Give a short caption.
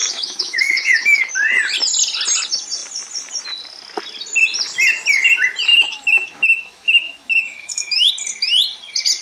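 Small songbirds chirping and singing, several quick overlapping calls and trills.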